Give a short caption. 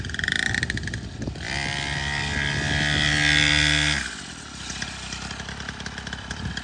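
Small 49cc pocket dirt bike engine revving, its pitch rising and falling as the throttle is opened and closed again and again, with short dips between.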